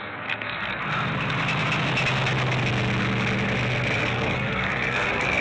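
Motorized bicycle's small two-stroke engine revving up about half a second in, then running loud at a steady pitch as the bike gets under way.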